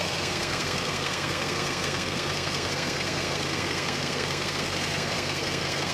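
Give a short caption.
2008 Chevy Express 3500 ambulance's Duramax 6.6 V8 turbo-diesel idling, heard from beneath the front of the van.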